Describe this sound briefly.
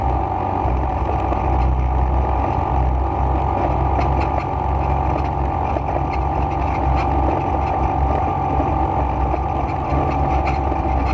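ATV (quad bike) engine running steadily at cruising speed, heard from on board, with a steady high whine over a rough low rumble.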